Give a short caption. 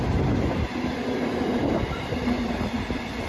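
Freight train passing close by.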